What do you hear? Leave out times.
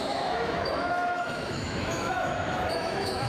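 Live sound of a basketball game in a large, echoing gym: a ball dribbled on the hardwood court, with short high sneaker squeaks and indistinct voices of players and spectators.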